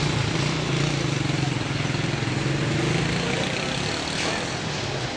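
Street noise with a motor vehicle engine running steadily and voices in the background.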